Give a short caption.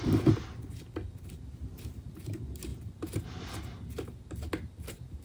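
Light, scattered clicks and taps of small hand tools and plastic parts being handled on a Traxxas Slash 4x4 RC truck.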